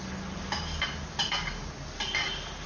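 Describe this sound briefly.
Vegetables sizzling in a hot stainless steel karahi while a metal spatula stirs them.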